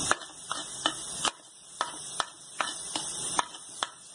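Cumin and fenugreek seeds dropped into hot oil in an iron kadai, sizzling with a high hiss and irregular sharp crackling pops as the tempering starts.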